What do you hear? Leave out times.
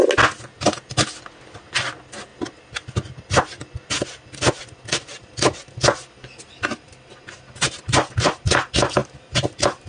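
Kitchen knife dicing onion on a cutting board: quick runs of sharp knocks of the blade against the board.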